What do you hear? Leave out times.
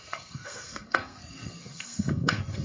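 Hand bicycle pump inflating a bicycle inner tube.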